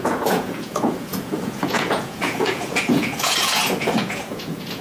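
Backgammon checkers clacking against each other and the board as a player picks them up and sets them down: a run of sharp clicks.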